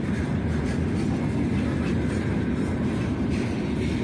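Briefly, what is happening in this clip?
Freight train of open gondola wagons rolling past close by: a steady loud rumble of steel wheels on the rails with scattered clicks and knocks.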